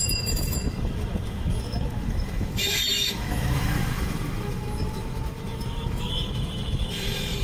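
High-pitched vehicle horn honking three times: at the start, about two and a half seconds in, and near the end. Underneath runs a steady low rumble of road noise from a ride in an open rickshaw.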